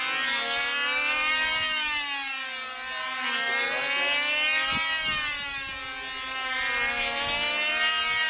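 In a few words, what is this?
model airplane engine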